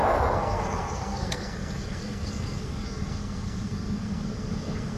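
Road traffic passing close by: a vehicle's tyre rush swells at the start and fades about a second in, then a steady low engine hum builds toward the end. Faint bird chirps come in briefly about a second in.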